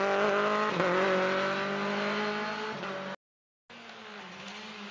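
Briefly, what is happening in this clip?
Rally car engines revving hard through tight corners: the engine note climbs and drops again and again as the driver accelerates, shifts and lifts.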